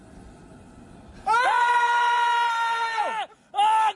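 A man screaming in pain, a high-pitched cry held for about two seconds from halfway in, then short yelps near the end, as a blue crab's claw pinches his nipple.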